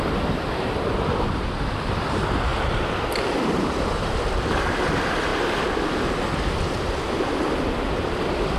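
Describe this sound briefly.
Sea surf washing over coastal rocks, a steady rush, with wind buffeting the microphone.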